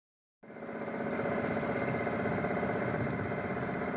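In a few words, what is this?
boat engine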